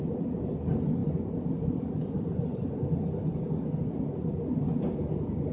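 Cabin noise of an Airbus A320 in flight, heard from a window seat: a steady low rumble.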